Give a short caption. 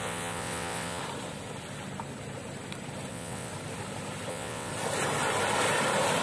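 Small, gentle sea waves washing onto a sandy, pebbly shore in a steady wash.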